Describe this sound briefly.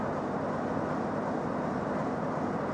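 BR Class 45 'Peak' diesel locomotive's Sulzer 12-cylinder engine running steadily as the locomotive runs round its train.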